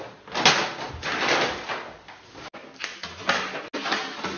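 Paper takeaway bags rustling and clear plastic food containers being taken out and set down on a table, a quick run of crinkles and light knocks.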